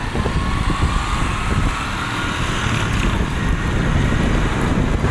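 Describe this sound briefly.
Motorcycle engine running as the bike pulls away and picks up speed.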